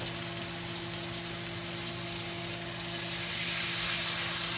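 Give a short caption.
Blue crabs and sauce sizzling in a wok.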